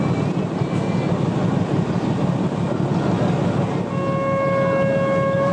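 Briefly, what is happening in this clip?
Steady low rumble of a standing diesel train.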